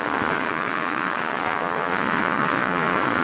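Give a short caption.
Steady road traffic noise from passing cars.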